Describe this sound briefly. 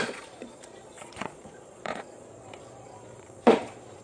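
A heavy bone-chopping golok (machete) test-chopping into a green log. A few scattered knocks come first.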